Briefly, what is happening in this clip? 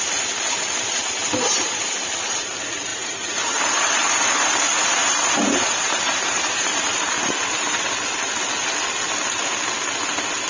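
Drumstick leaves and anchovies sizzling steadily in a nonstick wok as they are stir-fried.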